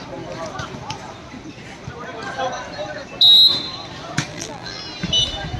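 Spectators chattering around a volleyball court, with a short, loud referee's whistle blast about three seconds in and a sharp knock about a second after it.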